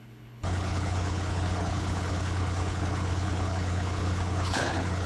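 A loud, steady low machine hum starts suddenly under a second in. About four and a half seconds in, a short sharp burst cuts through it: a pyrogen charge of potassium nitrate and sugar firing and driving out a PVC parachute-ejection piston.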